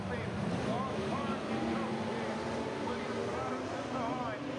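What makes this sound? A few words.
race cars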